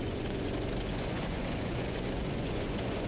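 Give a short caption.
Mini bike's small engine pulling away and running at riding speed, with heavy wind noise rushing over the helmet-mounted microphone.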